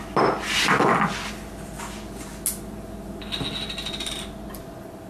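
Kitchen clatter of a utensil and dish knocking as chopped red bell pepper is added to the blender jar: a cluster of knocks and rattles in the first second or so, then one short click.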